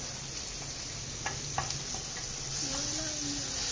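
Onions and tomatoes sizzling in oil in a kadai, with a wooden spatula knocking a couple of times as pressure-cooked mutton is scooped in. The sizzle grows louder near the end as the meat goes into the hot pan.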